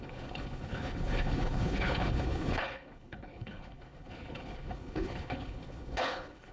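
Chopped fresh herbs being scraped with a spoon off a ceramic plate into a pot of simmering soup: a dense rustling noise for the first three seconds or so, then softer scrapes and light clicks of the spoon against the plate and pot.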